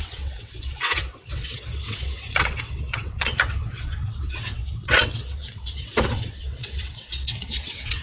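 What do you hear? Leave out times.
Gloved hands handling computer parts inside a PC case: scattered light clicks, taps and rustling.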